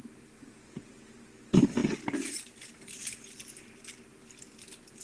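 Handling noise of a phone on a wooden tabletop: one sharp thump a little under two seconds in, then about a second of light clicks and clinks, and a few faint clicks after.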